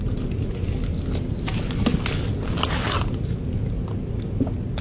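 Aluminium foil wrapped around a kebab crinkling faintly as it is held and turned in the hands, densest about two to three seconds in, along with soft chewing.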